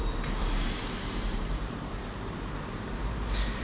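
A quiet room with a steady low hum and faint breathing through the nose.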